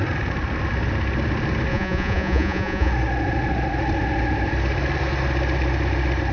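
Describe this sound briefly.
Ducati 959 Panigale's L-twin engine running steadily at town speed, heard from on the bike while riding.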